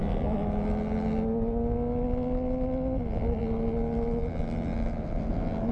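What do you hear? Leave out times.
2019 Yamaha R6 inline-four engine through an Austin Racing exhaust, heard from the rider's seat under way.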